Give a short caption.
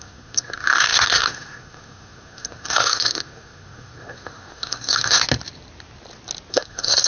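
A tortoise biting and chewing celery stalks.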